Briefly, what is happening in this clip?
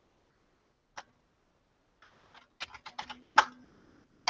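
Typing on a computer keyboard: a couple of single key clicks.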